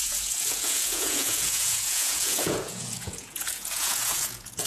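Plastic bubble-wrap packaging crinkling and rustling as it is handled and taken out of its box, with a few sharper crackles.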